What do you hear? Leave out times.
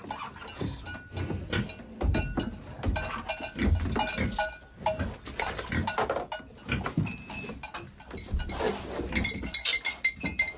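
Livestock calling in a barn, with many scattered clinks and knocks of a metal bucket and tether as a cow is handled and fed.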